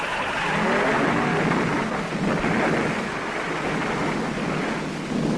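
A car crashing and tumbling down a rocky hillside: a continuous rough rumble without separate crashes standing out, swelling louder about a second in and again near the end.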